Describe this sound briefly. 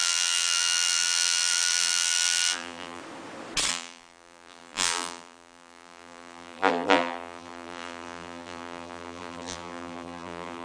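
Cordless drill with a socket spinning out engine cover bolts.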